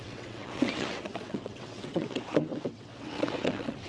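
Small waves lapping and slapping against the plastic hull of a fishing kayak, in irregular slaps a couple of times a second.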